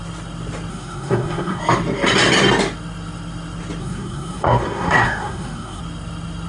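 A cooking utensil clattering against a frying pan for about a second and a half, then two sharp knocks half a second apart, the second with a brief metallic ring.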